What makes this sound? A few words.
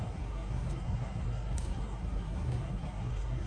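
vehicle engine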